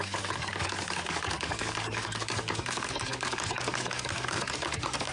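A small dog's claws scratching and pawing at a cardboard pizza box, a fast, unbroken run of scrapes and taps.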